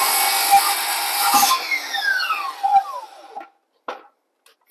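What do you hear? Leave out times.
Ryobi cordless circular saw cutting notches into pine framing lumber.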